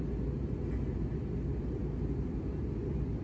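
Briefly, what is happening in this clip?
Steady cabin noise of an Airbus A320-232 in flight: an even, deep rush of engines and airflow that does not change.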